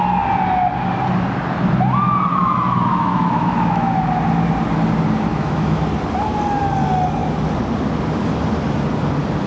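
Los Angeles Fire Department fire engine's siren sounding three short wails as it responds: each jumps up sharply and then slides slowly down. The first comes at the start, a longer one about two seconds in, and a brief one about six seconds in. The engine runs underneath.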